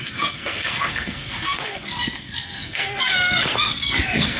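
White-faced capuchin monkeys giving short, squeaky chirps, coming in a quick run in the middle and second half, with a few light taps.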